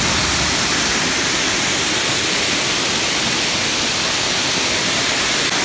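Waterfall: water pouring over a rock face into a pool, a steady rushing noise with no change in level.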